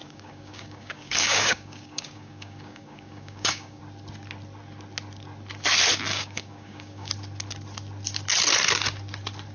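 Foil Panini sticker packet being torn open and its wrapper crinkled, in three short bursts, the loudest near the end, with a single sharp click between the first two.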